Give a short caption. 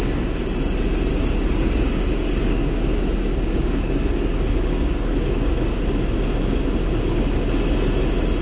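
Helicopter in flight heard from inside the cabin: a steady, loud drone of engine and rotor.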